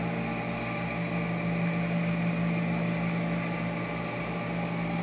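Steady mechanical hum of a shop's reef aquarium equipment: water pumps and their motors running with a constant low drone and a wash of noise.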